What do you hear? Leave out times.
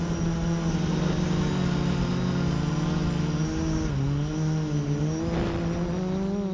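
Drone's electric motors and propellers humming, recorded from its onboard camera.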